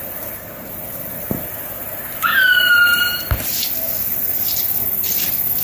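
A bird call: one high, steady whistled note about a second long, starting with a short upward flick, over faint outdoor hiss. Two sharp clicks follow, one just after the call and one near the end.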